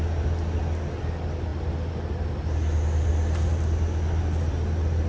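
Steady low hum with an even hiss over it; a faint, thin high tone joins about two seconds in.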